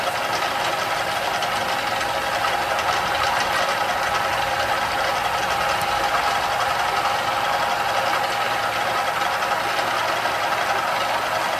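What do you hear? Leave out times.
Drill press spindle running a 1.5-inch countersink bit as it chamfers a 1.5-inch hole in thick steel plate: a steady machine hum of several tones.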